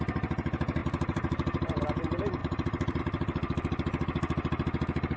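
Bangka outrigger boat's engine running steadily under way, a fast, even putter.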